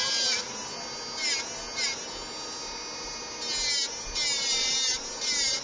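Electric nail drill (e-file) running with a steady whine as its bit grinds on the nails in repeated short passes, the pitch dropping each time the bit bites into the nail.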